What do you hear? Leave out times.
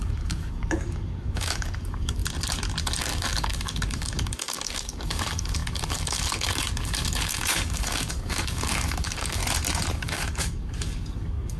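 A yellow plastic toy capsule is handled and snapped open.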